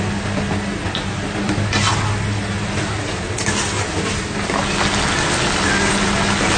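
Rice vermicelli being stir-fried in a nonstick wok: a faint sizzle with a few sharp clicks and scrapes of a plastic spatula against the pan. The sizzle grows louder in the second half as leafy greens drop into the pan, over a low steady hum.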